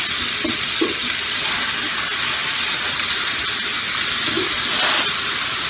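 Beef braciole rolls and onions frying in butter and oil in a pan: a faint, steady sizzle that swells briefly about four and a half seconds in.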